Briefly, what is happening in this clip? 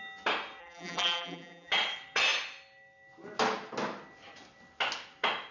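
Big hammer pounding on metal.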